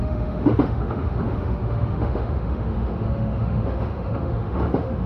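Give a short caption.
Hankyu electric commuter train running, heard from the cab.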